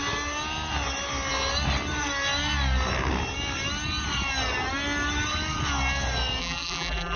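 OS 55 HZ two-stroke nitro engine with a tuned pipe in a Tron Nitron RC helicopter, running at high revs during aerobatic flight. Its pitch keeps rising and falling as the load changes.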